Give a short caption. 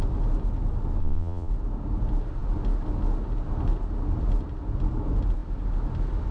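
Interior cabin noise of an Audi A6 3.0 TDI quattro, a V6 turbodiesel, cruising at about 100 km/h: a steady low rumble from the moving car.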